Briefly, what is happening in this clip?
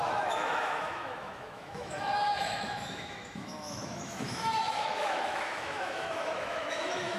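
A basketball being dribbled on a hardwood gym floor, with repeated bounces, mixed with players and coaches calling out during live play in an echoing gym.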